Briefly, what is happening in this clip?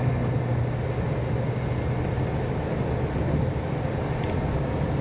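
A car's engine and tyre noise heard from inside the cabin while driving.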